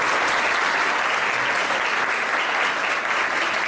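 Audience applauding, a steady burst of many hands clapping.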